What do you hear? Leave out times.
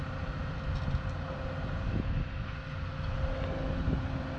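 Volvo FMX truck's diesel engine running steadily: a low rumble with a steady hum over it.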